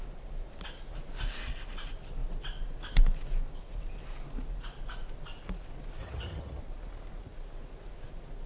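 Black bear moving through brush: leaves rustling and twigs snapping, with one sharp crack about three seconds in. Short high-pitched chirps come and go throughout.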